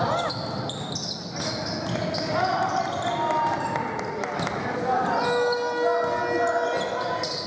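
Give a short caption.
Basketball game sound in a large gym: a ball bouncing on hardwood and echoing voices of players and spectators.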